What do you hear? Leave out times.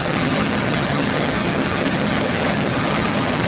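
Cordless electric pet clippers running steadily with an even motor hum as the blade shaves through a Persian cat's matted coat.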